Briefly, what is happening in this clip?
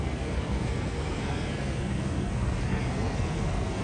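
Busy city street ambience: a steady low traffic rumble with passers-by talking in the background.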